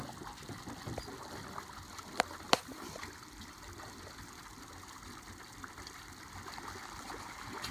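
Toyota Tundra pickup running with its rear in shallow lake water: a low, steady rumble, with two sharp knocks about two seconds in.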